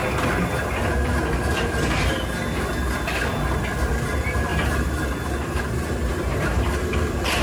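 Chamberlain garage door opener running steadily as it lowers the sectional garage door, with a sharper knock near the end.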